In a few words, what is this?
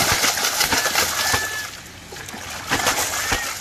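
fish splashing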